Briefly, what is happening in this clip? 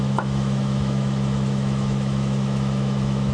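A steady mechanical hum from some running machine, with an even low throb, fills everything at a constant level. A few faint knife taps on a wooden cutting board come through now and then as a cucumber is cut.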